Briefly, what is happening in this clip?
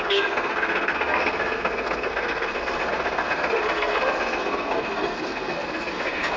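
Busy street traffic runs steadily underneath indistinct voices.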